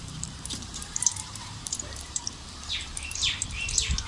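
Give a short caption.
Snake gourd bajji deep-frying in hot oil in an aluminium kadai.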